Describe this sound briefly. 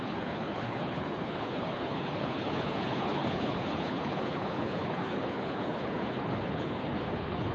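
Surf breaking and washing up a sandy beach: a steady, even rush of noise with no distinct breaks between waves.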